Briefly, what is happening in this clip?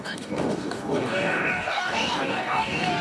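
Several voices shouting and calling out across a soccer field during play, overlapping.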